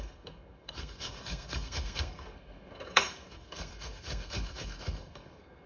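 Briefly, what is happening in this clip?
Fresh tomatoes being grated on a conical stainless-steel grater: quick, repeated rasping strokes in bouts with short pauses between them.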